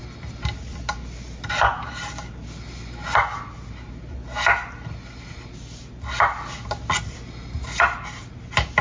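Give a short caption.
Chef's knife cutting peeled potatoes into chunks on a wooden cutting board.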